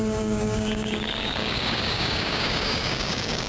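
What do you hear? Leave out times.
QAV500 quadcopter's brushless motors and propellers humming steadily, the pitch stepping up and down a little with throttle changes.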